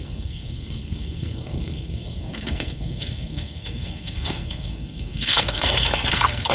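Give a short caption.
Wind rumbling on the microphone, with scattered brief rustles and clicks.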